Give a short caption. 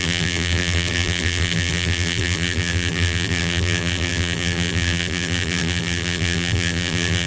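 Catit Groovy Fish cat toy's small electric motor flipping its bare plastic tail arm back and forth, a steady mechanical whir.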